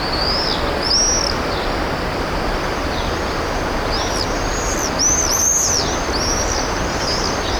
Sound effects > Animals
250710 20h16 Esperaza - Focusing on birds MKE600
Subject : Recording birds from Av. René Cassin in Esperaza. Sennheiser MKE600 with stock windcover P48, no filter. Weather : Processing : Trimmed in Audacity.